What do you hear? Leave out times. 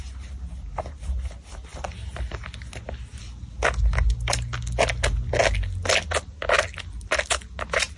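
Wet hands squeezing and kneading a bar of Dove shea butter soap in a bowl of soapy water.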